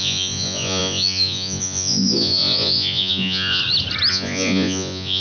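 Small birds chirping busily in quick, high, repeated notes, over a faint background of insects.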